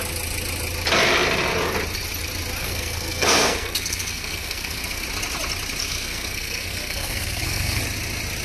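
Diesel engines of a tractor and a backhoe loader running steadily, with the backhoe's front bucket pushing a stuck tractor trolley. Three short, loud noisy bursts break in during the first half.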